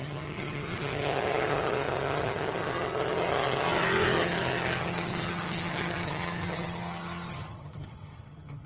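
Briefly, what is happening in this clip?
Several race pickup trucks' engines running hard around an oval track.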